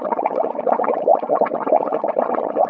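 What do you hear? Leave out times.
Steady bubbling water noise of an aquarium.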